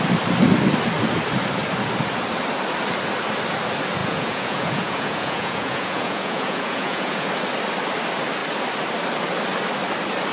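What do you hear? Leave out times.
Steady rush of the Cairn, a river in full spate after heavy rain, its floodwater pouring through woodland.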